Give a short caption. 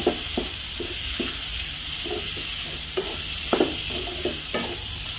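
Ketchup-coated chicken pieces sizzling steadily in a metal pan over high heat, stirred with a utensil that scrapes and taps against the pan at irregular moments.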